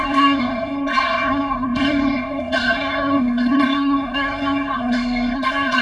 vianden, trinitarier church, bells
At the bellroof - a second recording of the same church bells - this time with OKM headphone microphones.
Vianden, Trinitarier-Kirche, Glocken
Im Glockendach der Kirche. Das Klicken des elektrischen Schalters, dann die Glocken der Trinitarier-Kirche.
Vianden, église de la Sainte-Trinité, cloches
A l’intérieur du clocher de l’église. Le cliquetis du panneau de contrôle électrique puis les cloches de l’église de la Sainte-Trin
Project - Klangraum Our - topographic field recordings, sound objects and social ambiences